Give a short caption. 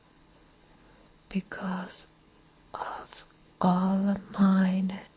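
Whispered speech in short phrases with pauses between them, with small clicks in the gaps.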